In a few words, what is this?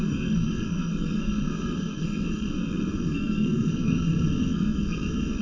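ambient noise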